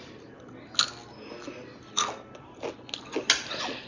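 Takis rolled tortilla chip being bitten and chewed with the mouth close to the microphone: several sharp crunches about a second apart, the loudest about a second in and three and a half seconds in.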